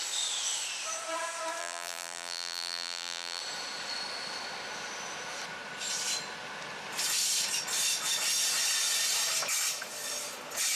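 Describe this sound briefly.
Passenger train of double-deck coaches behind a CFR electric locomotive rolling through the station, wheels squealing.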